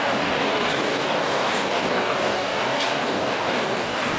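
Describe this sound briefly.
Freight train of covered hopper wagons rolling past up close as it climbs a grade. Its steel wheels make a steady rumble on the rails, with a few scattered clicks as the wheels cross rail joints.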